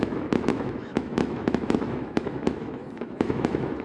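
A fireworks display going off: a rapid, irregular string of sharp bangs and pops, about three a second, over a steady low rumble of crackling.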